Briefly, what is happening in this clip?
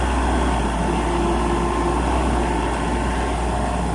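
Mini excavator's diesel engine running steadily while its hydraulics work the boom and bucket, the pitch shifting as they take load, with scattered sharp knocks.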